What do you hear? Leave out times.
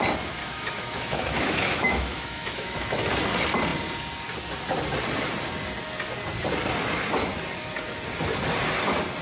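1964 Bobst SP1260E Super Autoplaten flatbed die cutter running and feeding cardboard sheets: a steady mechanical hiss and whir.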